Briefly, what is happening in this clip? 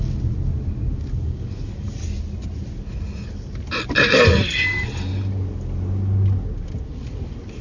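Low rumble of a car's engine and road noise heard from inside the cabin while driving slowly.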